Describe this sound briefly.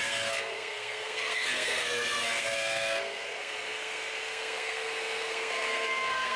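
Electric angle grinder cutting into a steel barrel, its motor whine sagging and rising as the disc bites into the metal, in several stretches that change abruptly.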